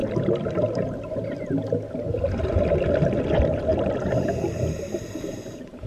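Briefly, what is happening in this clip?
Scuba diver breathing through a regulator, heard underwater.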